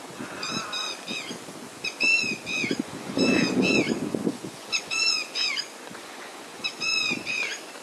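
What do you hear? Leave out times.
Several kinds of birds giving repeated alarm calls at an eagle overhead.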